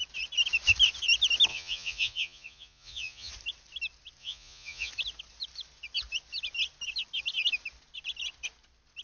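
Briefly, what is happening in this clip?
A brood of young chicks peeping constantly in a rapid, high chatter. A few brief, louder rustles break in.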